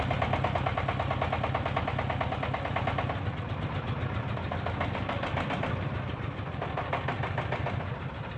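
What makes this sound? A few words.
diesel engine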